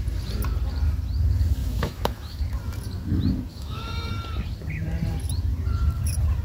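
A farm animal bleats once, briefly, about four seconds in, over a steady low rumble, with a few faint chirps and a couple of sharp clicks before it.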